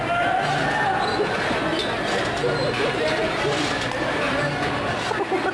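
Indistinct voices and chatter from the riders and people around a moving carousel in a mall, with a short run of quick pulses near the end.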